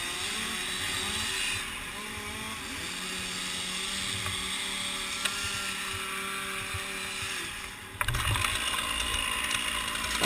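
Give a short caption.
Stihl chainsaw idling.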